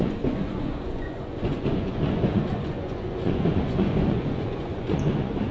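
A train passing, a continuous low rumble of rail traffic.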